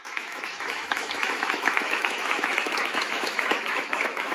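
Applause from an audience and the cast on stage, many hands clapping in a dense patter that starts suddenly, greeting an actor as he is introduced.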